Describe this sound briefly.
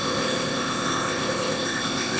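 KitchenAid food processor's motor running steadily on its puree setting, a continuous even whir from the spinning blade in the bowl of fruit and vegetables.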